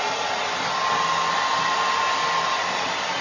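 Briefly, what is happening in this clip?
A hand-held electric dryer switched on.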